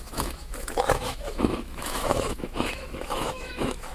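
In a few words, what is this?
ice eating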